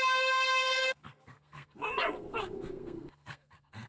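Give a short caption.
A run of separate animal calls, dog sounds among them: a short falling cry.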